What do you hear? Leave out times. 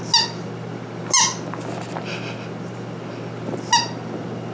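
Rubber squeaky toy squeaking as a Maltese puppy chews on it.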